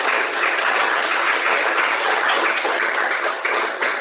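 Audience applauding, many hands clapping steadily and beginning to die down near the end.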